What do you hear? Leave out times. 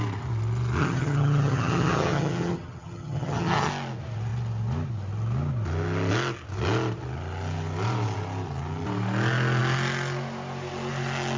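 Monster truck engine revving hard in a freestyle run, its pitch climbing and dropping again and again as the throttle is blipped and held.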